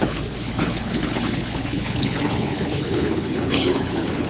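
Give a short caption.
Hard plastic wheels of a child's tricycle and a towed toy ride-on car rolling over asphalt, a steady rumble with occasional light ticks.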